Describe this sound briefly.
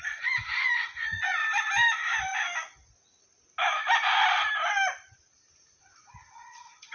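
Roosters crowing.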